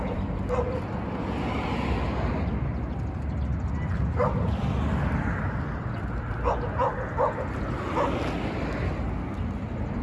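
A dog giving short, high whines and yips: one near the start, another around four seconds in, then a quick run of three and one more a moment later.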